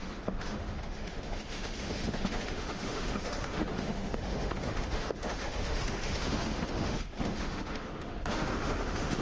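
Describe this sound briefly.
Mountain bike riding down a rough trail: a steady rush of wind on the microphone with tyre rumble and a few sharp knocks from the bike over the ground.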